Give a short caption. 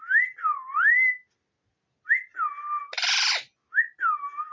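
Indian ringneck parakeet whistling a series of short notes that rise and dip in pitch.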